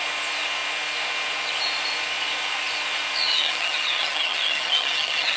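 Small birds chirping and twittering over a steady outdoor background hiss, with the chirps coming thicker in the second half. A faint steady low hum runs underneath.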